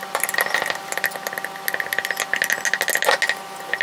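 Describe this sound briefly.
A spoon stirring a thick flour-and-water sourdough starter in a glass jar, working out the lumps, the spoon knocking against the glass in several runs of quick clicks.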